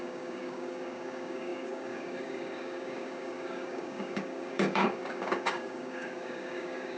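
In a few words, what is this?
hum and clicks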